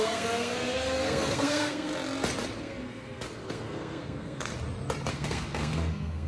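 Car engine accelerating, its pitch rising steadily for about two and a half seconds, then easing off with a few sharp cracks and a low rumble.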